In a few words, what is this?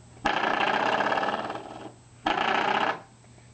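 door stopper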